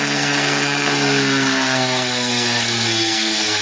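Ex-treadmill DC motor running at full speed on an SCR speed controller, then its hum falling steadily in pitch from about halfway through as the controller's knob is turned down and the motor slows.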